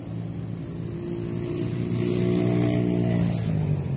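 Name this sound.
vehicle engine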